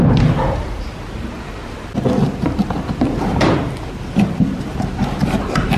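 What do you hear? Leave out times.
Hand work on an old rusty electric fan.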